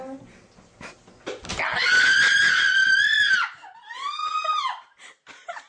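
A person screaming: one long, high-pitched scream of nearly two seconds starting about one and a half seconds in, then a shorter one that rises and falls.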